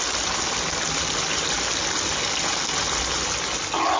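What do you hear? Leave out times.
Quail pieces sizzling and simmering in a pan of spiced sauce, a steady hiss.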